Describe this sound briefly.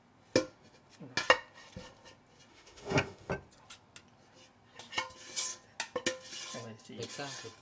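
Metal kitchen utensils knocking, clinking and scraping against dishes and pans while a lasagna is assembled.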